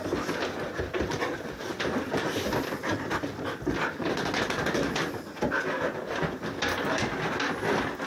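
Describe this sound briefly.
Several excited dogs panting close by, with scattered clicks and knocks as they move about on wooden kennel boards.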